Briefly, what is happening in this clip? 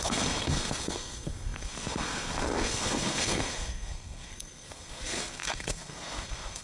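Close handling and clothing rustle with scuffs on snow-covered ice as a bream is pulled up through an ice hole and laid on the ice, with low rumbling swells along the way.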